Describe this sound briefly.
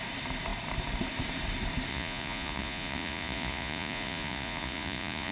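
Motorcycle riding at speed on a gravel road: the engine runs steadily under a constant rush of tyre and road noise.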